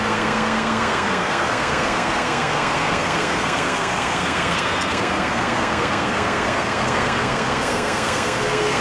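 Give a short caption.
Steady street traffic noise as 1950s ex-Vestische articulated tramcars run on roadside track, one moving away and another drawing near.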